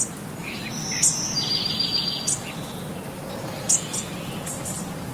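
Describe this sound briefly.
Birds chirping.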